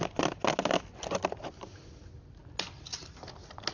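Utility knife slicing through the fiberglass mesh lath of a dimple-mat drainage membrane: a quick run of irregular crackling snaps as the strands part. It pauses about one and a half seconds in, then gives a sharp click and a few more snaps near the end.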